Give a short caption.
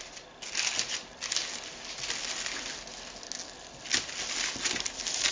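Clear cellophane wrap crinkling and rustling in irregular bursts as it is rolled around a soft log of candy dough by hand.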